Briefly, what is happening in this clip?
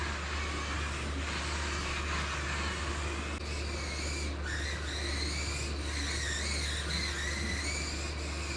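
Electric motor and gears of a Kyosho Mini-Z RC car whining over a steady hiss and low hum.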